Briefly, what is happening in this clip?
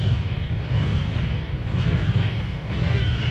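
Freight train of covered hopper cars rolling past.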